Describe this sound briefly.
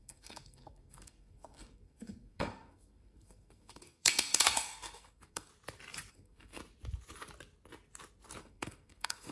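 Hands squishing and stretching glossy slime: a continuous run of sticky crackles, clicks and small pops. There are a few louder crinkling bursts.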